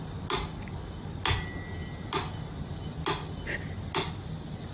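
Clock ticking steadily, about one sharp tick a second; one tick about one and a half seconds in carries a brief bell-like ring.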